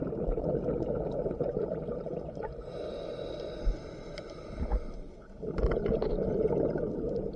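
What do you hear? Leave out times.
Scuba diver breathing through a regulator underwater: a short hissing inhale.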